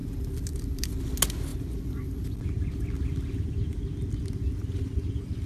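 A few light clicks and taps of thin bamboo sticks being handled and pushed into soft ground, the sharpest about a second in, over a steady low rumble.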